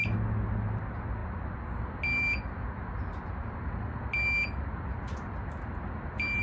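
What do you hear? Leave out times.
TOPTES CT-580 handheld carbon monoxide detector sounding its alarm.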